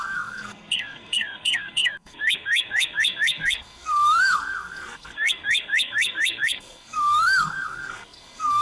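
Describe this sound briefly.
A small songbird singing close by.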